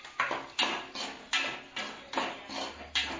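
Metal ladle knocking against a metal cooking pot as curry gravy is scooped and stirred: a quick series of about ten ringing clanks, two or three a second.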